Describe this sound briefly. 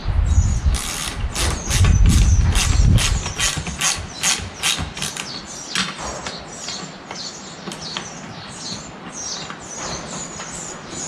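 Four-way ratcheting spanner clicking in quick runs as the propeller hub bolts are snugged up by hand, not yet torqued.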